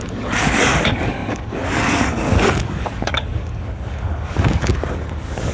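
Rustling and scraping movement noise, with a few sharp clicks about three and five seconds in.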